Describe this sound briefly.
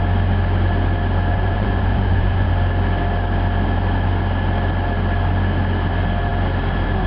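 Class 180 diesel multiple unit's underfloor Cummins diesel engines running with a steady high whine.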